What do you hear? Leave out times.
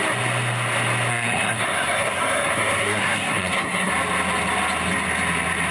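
Class 8 autograss single-seater's engine running hard, heard from on board the car, its note dropping and picking up again a few times as the car is driven on the dirt track.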